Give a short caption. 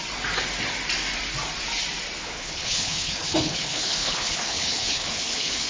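Water running steadily from a tap, with a few light clicks and knocks.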